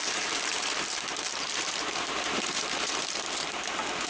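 Plastic bag of pre-cut collard greens crinkling as it is tipped into a pot, with the leaves rustling as they tumble onto the heap; a steady run of dense crackling.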